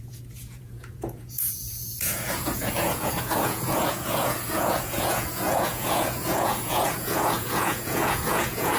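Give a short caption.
Handheld butane torch being used on a wet acrylic pour.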